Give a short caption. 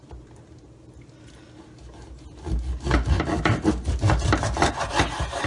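Kitchen knife cutting and scraping along the edges of a pomfret on a wooden cutting board: scattered knocks and taps.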